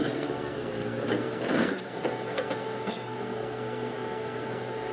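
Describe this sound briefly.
Volvo crawler excavator's diesel engine running steadily under load as it climbs onto a truck's flatbed.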